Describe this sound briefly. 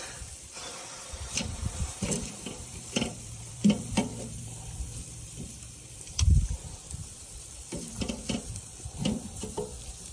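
Metal tongs clicking and scraping against a Weber kettle grill's cooking grate as ribs are flipped: irregular sharp clicks and knocks, with a few low rumbles in between.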